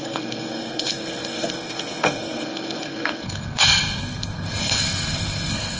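A few light clicks, then one sharp loud click about four seconds in as the foam held on a gloved hand is set alight, followed by a low steady rumble of the flame burning that grows stronger near the end.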